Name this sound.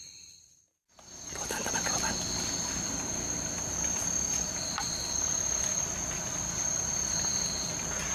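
insects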